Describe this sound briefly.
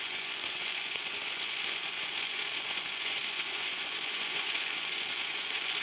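Steady crackling of a stick-welding arc: an eighth-inch E6010 electrode burning at 85 amps DCEP, powered by an Everlast PowerArc 200ST inverter welder, laying a fillet weld. The arc runs forceful and digs in hard.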